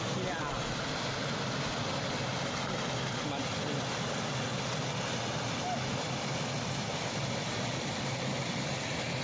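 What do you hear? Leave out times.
Stream water rushing steadily over a small rocky cascade.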